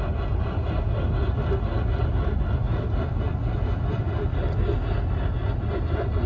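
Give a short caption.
Steady rushing noise with a strong low rumble from a car's AM radio tuned to 1500 kHz, carrying no speech or alert tones.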